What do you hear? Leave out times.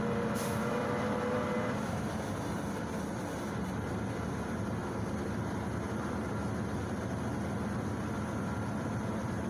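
Inside a PAZ-32054 bus under way: the steady drone of its ZMZ-5234 V8 petrol engine and road noise, with a whine that rises slowly in pitch as the bus picks up speed.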